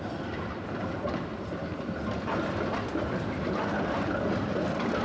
Poznnan, downtown, near Okraglak office building - evening tram activity
many trams cross their way at this intersection distributing denizens to all parts of the city. seems that they have quite a busy schedule as trams pass here continually. the squeal of wheels on the tracks and car rattle reverberates nicely off the old tenements.
Poznan, Poland, October 2014